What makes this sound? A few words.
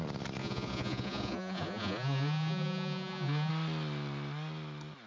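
chainsaw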